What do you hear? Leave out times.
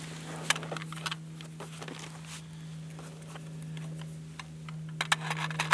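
Metal clicks and clinks of a Type 99 light machine gun's curved box magazine being picked up and fitted into the top of the receiver.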